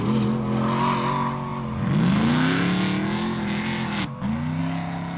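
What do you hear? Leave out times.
Prerunner off-road truck's engine revving up and down again and again as the truck slides around in loose dirt.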